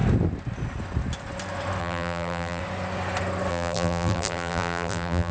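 An engine running steadily with a low hum, with wind gusting on the microphone near the start. There are a few light clicks and rustles as the plastic oil line is pulled through the machine.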